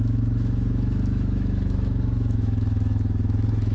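Engine of a ranch utility vehicle running steadily at low speed: a loud, even drone that holds one pitch, with a fast regular pulse.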